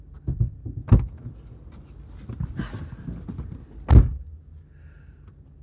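Knocks and rustling of people settling into a car's seats, then a car door shut with a heavy thunk about four seconds in.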